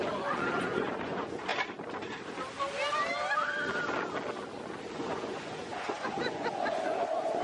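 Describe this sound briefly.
Riders screaming and whooping on the Matterhorn Bobsleds roller coaster, over the rush of wind and the rumble of the bobsled running along its steel track.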